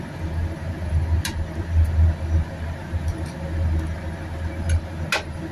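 A ladle stirring soup in a stainless steel pot, clinking lightly against the pot a few times, with the loudest clink near the end, over a low steady rumble.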